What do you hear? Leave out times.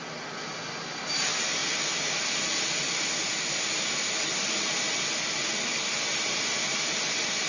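Four-way cross fogger nozzle spraying pressurised water as fine mist, a loud steady hiss.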